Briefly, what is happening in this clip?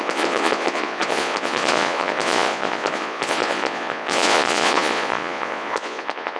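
Aerial fireworks going off in a dense crackling barrage: many rapid pops and cracks, one on top of the next.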